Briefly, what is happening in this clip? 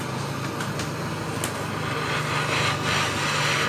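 Handheld butane gas torch burning with a steady hiss as its flame heats a steel motorcycle exhaust header pipe to soften it for bending.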